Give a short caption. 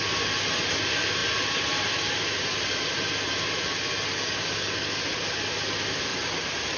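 Locally assembled band sawmill running, its blade steadily sawing lengthwise through a hardwood beam: continuous machine noise with a high hiss.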